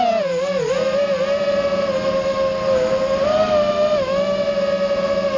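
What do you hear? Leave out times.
Small electric aircraft's motors and propellers, heard from the onboard camera.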